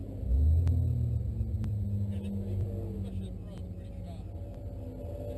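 A 2009 Mustang GT's 4.6-litre V8 idling with the car at a standstill, heard from inside the cabin. About half a second in, the low engine sound swells, and its pitch then eases slowly back down.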